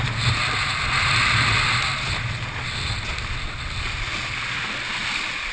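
Water rushing and hissing under a windsurf board sailing at speed, with wind buffeting the rig-mounted microphone in a low rumble.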